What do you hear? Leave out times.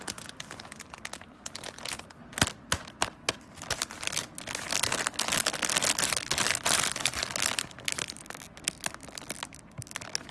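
Plastic food packaging crinkling and rustling as it is handled, in irregular bursts with sharp crackles.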